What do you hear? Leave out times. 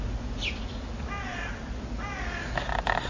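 Birds calling outdoors.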